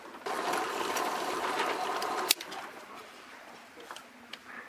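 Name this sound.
drill press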